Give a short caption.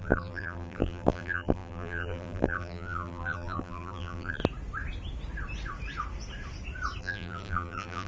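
Caged oriental magpie-robin calling in a quick, continuous run of short squawking notes, with a sharp click now and then.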